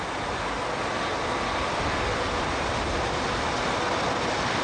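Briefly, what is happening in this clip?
Steady low rumble of a ferry's machinery heard from the open deck, with a faint continuous hum.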